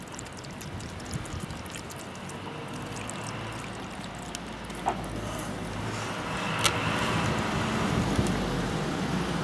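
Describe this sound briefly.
Cats licking a sheet of ice on a water tank, small wet clicks of tongues on the ice over steady outdoor noise.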